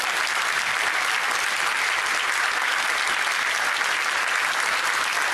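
Audience applauding loudly and steadily.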